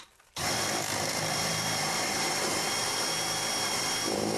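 DeWalt 20V cordless drill boring up through a wooden cabinet bottom, its motor running steadily with a high whine. It stops abruptly just after the start, then starts again and runs on evenly.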